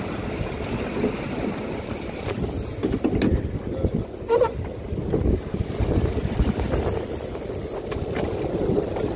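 Steady low rumble of a boat's Suzuki 150 outboard motors running at sea, with a sharp knock about three and a half seconds in.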